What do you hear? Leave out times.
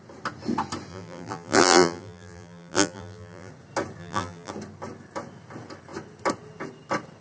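Small screwdriver tightening the screws of a motor starter's enclosure door: a series of sharp clicks and ticks from the tool working in the screw heads.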